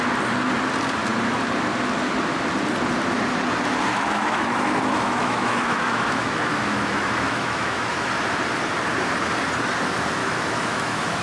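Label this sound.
traffic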